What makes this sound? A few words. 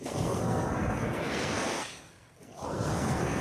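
ocean waves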